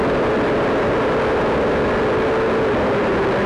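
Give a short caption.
A drone's motors and propellers buzzing loudly, close to the onboard camera's microphone.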